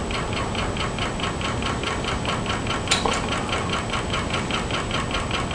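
Small homemade copper-top Stirling engine running on a low burner as it warms up, its crankshaft and connecting rods ticking lightly and evenly about five times a second. One sharper click comes about two and a half seconds in.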